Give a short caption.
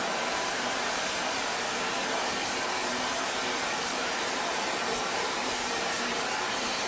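Steady, loud rushing noise of machinery in a vacuum-tube factory, even and unchanging.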